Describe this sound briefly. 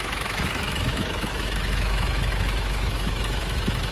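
Mitsubishi Fuso truck's diesel engine idling steadily, a continuous low rumble.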